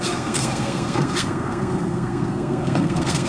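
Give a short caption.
Metal spatula scraping and clicking against pellet-grill grates, with aluminium foil crinkling as a foil packet of fish is lifted off.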